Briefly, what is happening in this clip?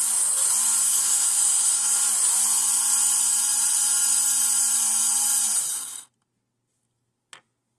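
Tyco 440x2 HO slot car's small electric motor and gears running at high speed, a loud high whine with hiss, its pitch sagging and picking up again several times as the speed changes.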